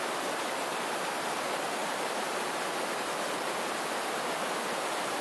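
Steady, even rush of a raging river's fast-flowing water.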